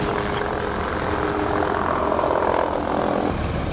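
Bus engine idling steadily, with a rush of noise that swells and then fades in the middle.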